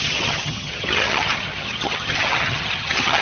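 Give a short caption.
Small sea waves washing onto the beach in a steady hiss, with wind buffeting the microphone in repeated low gusts.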